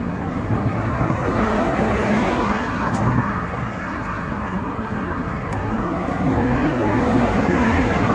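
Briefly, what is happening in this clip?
Road traffic: several cars passing along the street, the tyre and engine noise swelling and fading as each goes by.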